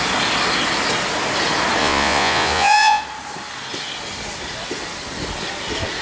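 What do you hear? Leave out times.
GWR Modified Hall 4-6-0 steam locomotive No. 6990 working a passenger train past, its exhaust beating in a regular chuff with steam hissing.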